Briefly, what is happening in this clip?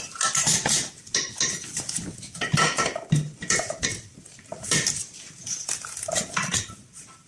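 Hand tools and metal engine parts clinking, scraping and rattling on and off as a new EGR valve and cooler are fitted onto a diesel engine.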